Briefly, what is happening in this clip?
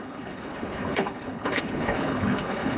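Large bush knife chopping into green bamboo laid on a log.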